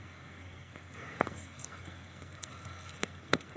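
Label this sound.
field ambience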